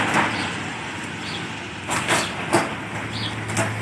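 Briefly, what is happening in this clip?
A cardboard pizza box scraping and rustling across wet stone tiles in several brief bursts as a gull pulls at it, over a steady hum of traffic.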